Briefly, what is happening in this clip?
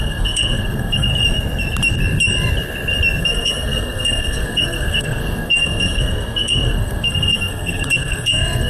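Steady insect chirring.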